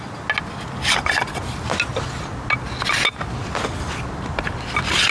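Wooden poles clacking and knocking against each other as they are picked up and handled: a string of irregular sharp wooden knocks, some in quick pairs and triplets.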